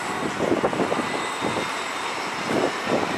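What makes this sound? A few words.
bus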